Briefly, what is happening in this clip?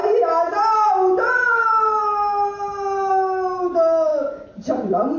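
A woman singing solo into a microphone.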